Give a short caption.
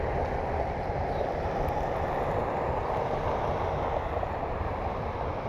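Jet airliner flying past, a continuous rush of engine noise with tones that drift slowly in pitch.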